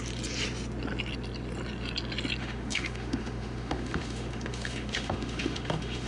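A person chewing a mouthful of spicy chicken noodles close to the microphone, with soft wet mouth sounds and small sharp clicks scattered through.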